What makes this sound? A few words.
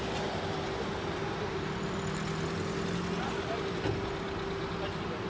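traffic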